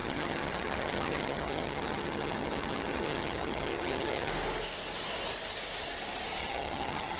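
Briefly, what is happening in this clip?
Class 158 diesel multiple unit running through the station: steady wheel-on-rail rushing with its diesel engines underneath.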